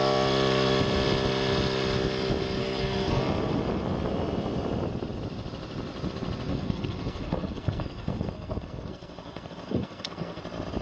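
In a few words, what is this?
vehicle engine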